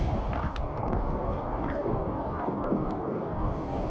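Typhoon wind buffeting the microphone in a steady low rumble, with scattered sharp ticks over it.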